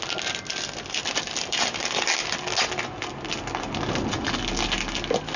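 Clear plastic bag crinkling and rustling as hands open and handle it: an uneven run of sharp crackles, thickest about halfway through.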